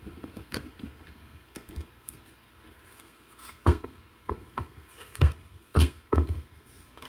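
A deck of tarot cards being handled on a tabletop: a string of separate light taps and knocks as the cards are gathered and squared. Near the end the deck is shuffled, a short ruffling rattle.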